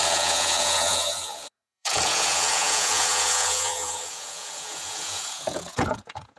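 Cordless ratchet running in two spurts of about two and four seconds, backing out the bolts that hold a pickup's upper glove box. The second spurt trails off. A few knocks near the end come from the plastic glove box being pulled out of the dash.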